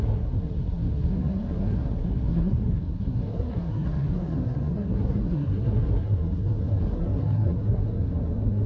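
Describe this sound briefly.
Small boat's outboard motor running steadily under way, a level engine hum.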